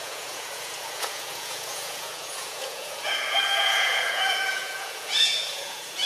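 An animal call held for about a second and a half, then two short sharp calls near the end, over a steady outdoor hiss.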